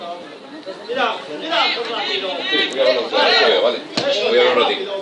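Several people's voices shouting and calling over one another, loudest in the middle, with one sharp knock about three and a half seconds in.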